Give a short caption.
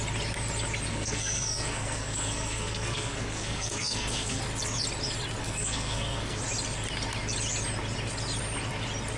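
Outdoor ambience with small birds chirping here and there in short, high calls over a steady background of faint noise.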